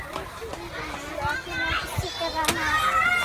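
Children's voices at play, calling out and chattering, with a few short knocks partway through.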